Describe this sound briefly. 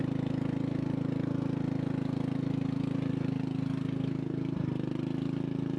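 12 hp Briggs & Stratton single-cylinder engine on a garden tractor, running steadily through an open exhaust manifold with no muffler while the tractor is driven. Its sound is one the owner calls wimpy.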